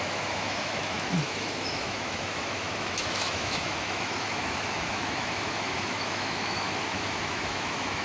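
Steady rushing of a rocky river running over stones in a gorge below, with a few short clicks about three seconds in.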